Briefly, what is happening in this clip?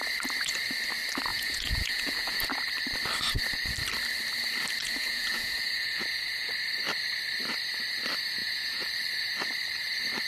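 Steady high insect trilling, like crickets at night, with scattered small crisp clicks.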